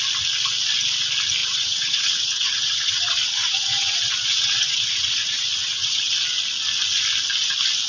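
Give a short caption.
Chicken pieces deep-frying in a wok of hot oil, with a steady hiss of sizzling oil.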